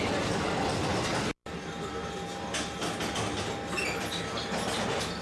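Tram riding noise heard from on board: a loud, even rumble of wheels on rail, broken off suddenly by an edit about a second in, then quieter running with scattered sharp clicks and a faint steady whine.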